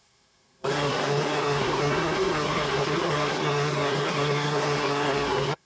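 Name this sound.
syringe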